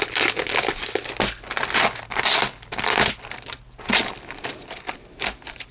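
Clear plastic bag crinkling as hands handle it: irregular rustles with several louder crinkles scattered through.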